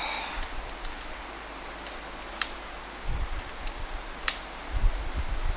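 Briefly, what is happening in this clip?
Computer keyboard keys clicking a few times while code is typed, over a steady low hum.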